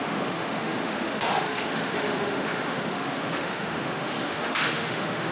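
Two sharp metallic clanks of gym weights, about three seconds apart, over a steady background hiss.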